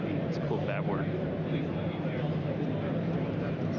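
Busy exhibition-hall background: a steady low hum and the babble of many distant voices, with no single sound standing out.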